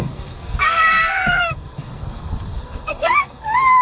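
A small child's high-pitched voice: one drawn-out squeal about a second in, then two shorter squeals close together near the end.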